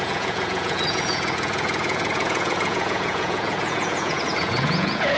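A tractor engine running steadily with a rapid chugging beat. About four and a half seconds in there is a short rising tone.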